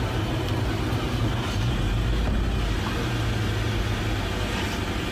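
Steady low engine rumble of an idling vehicle, heard from inside a pickup truck's cabin, swelling briefly about one and a half seconds in, with a few faint clicks.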